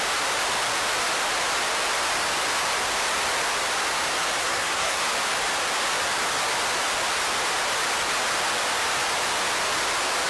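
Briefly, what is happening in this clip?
Steady, even hiss like static, unchanging in level, with no engine or propeller sound heard: the audio track is faulty at this point.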